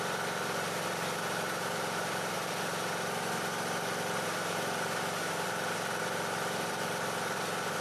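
Briggs & Stratton 18.5 hp Intek engine of a Husqvarna YTH18542 riding mower idling at an even speed, without rising and falling: the surge cured by a cleaned-out pilot jet.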